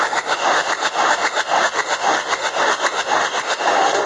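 Starter motor cranking a 2.2-litre four-cylinder turbodiesel engine for a compression test, with fast, even pulses as each cylinder comes up on compression. About four seconds in the pulsing stops and a steady hum remains.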